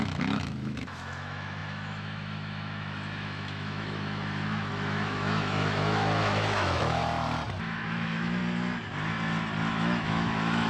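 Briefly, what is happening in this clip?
ATV engines revving hard under load as quads climb a steep grassy hill, the pitch rising and falling with the throttle.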